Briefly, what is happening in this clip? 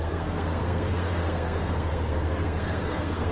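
Cabin sound of an MCA Marathon coach under way: its rear-mounted GM/Detroit Diesel Series 60 14-litre six-cylinder turbo diesel running with a deep, steady drone, heard from the passenger seats.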